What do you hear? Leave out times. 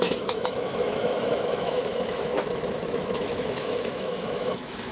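Wok cooking on a high-heat stove: broth boiling with a steady rushing sound, and a few sharp clinks of the metal ladle against the wok.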